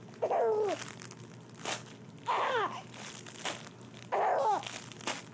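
A baby laughing in four short squeals that each fall in pitch, with brief crinkling crackles from a soft crinkle block being squeezed between them.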